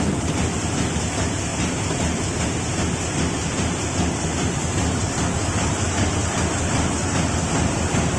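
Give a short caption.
RZFD-330T twisted-handle paper bag machine running steadily at production speed: a dense, even mechanical noise with a strong high hiss and no pauses or changes.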